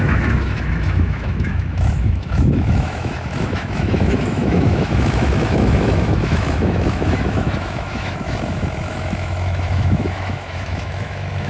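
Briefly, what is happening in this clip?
Mahindra 475 DI tractor's diesel engine running under load as it pulls a heavily loaded trailer of soil.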